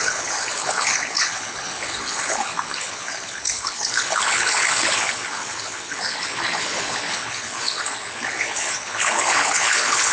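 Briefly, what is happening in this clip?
Small waves lapping and trickling among rocks at the water's edge, with scattered small splashes.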